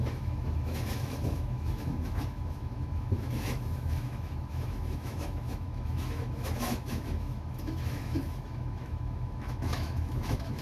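Steady low rumble with a faint steady tone, and scattered light knocks, thuds and rustles from a child stepping about on a foam gymnastics mat and handling things.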